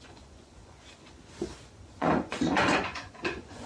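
Handling noise: a click, a light knock, then about a second of clattering knocks and rustling as someone shifts across a wooden floor and handles the prop's cables and plastic control box.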